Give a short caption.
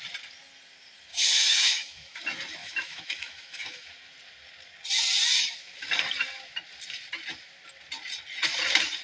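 John Deere 1070G harvester's head processing a stem.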